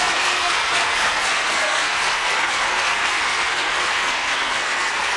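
Large audience applauding, a dense, steady clapping that holds at an even level throughout.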